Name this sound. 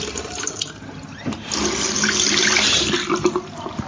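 sink tap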